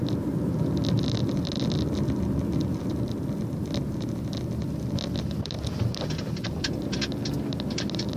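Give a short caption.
Steady low road and engine noise inside a moving car's cabin, with scattered clusters of light ticks and rustles over it.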